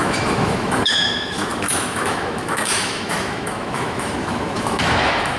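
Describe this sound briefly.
Table tennis ball clicking off the bats and bouncing on the table in repeated short rallies, with voices talking in the background.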